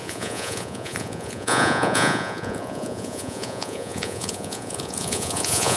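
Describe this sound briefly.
Rustling and handling noise from someone climbing tiled stairs with a plastic bag.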